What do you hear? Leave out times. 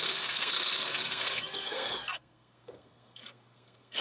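Ridgid cordless drill with a long twist bit boring through metal, run in three long bursts with a steady high whine. Each burst ends with the motor's pitch sliding as it winds down.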